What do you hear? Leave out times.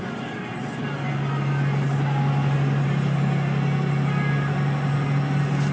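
Steady low drone of a car driving at highway speed, heard from inside the cabin.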